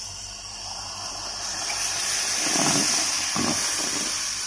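Conti steam iron hissing as it lets out steam and spits water from its soleplate, the hiss swelling to its loudest about three seconds in, with a few short low sputters around then.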